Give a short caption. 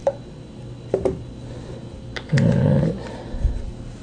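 SRAM Force 22 DoubleTap road shifter's ratchet mechanism clicking in quick runs as the lever is pumped over and over, working fresh wet lube into the internals.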